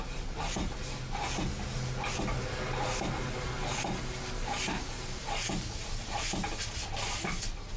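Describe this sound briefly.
Bicycle inner tube being pumped up by hand to find a puncture.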